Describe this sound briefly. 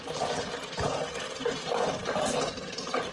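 Irregular light taps and rattles of kittens playing with plastic cat toys.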